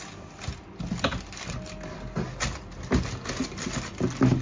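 Paperboard gift boxes handled against a cardboard shipping carton: irregular taps, clicks and rubs, with one louder knock near the end.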